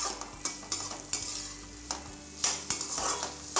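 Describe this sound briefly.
Potato Manchurian sizzling in a metal kadai as cornflour slurry is poured in to make the sauce thicken into a gravy.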